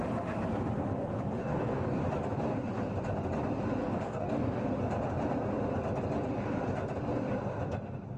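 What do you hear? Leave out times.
Heritage railway passenger trains passing the lineside.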